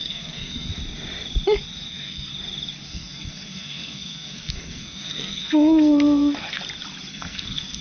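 Night insects, crickets, trilling steadily on one high note. A short knock comes about one and a half seconds in, and a brief hummed voice sound, the loudest thing, comes about five and a half seconds in.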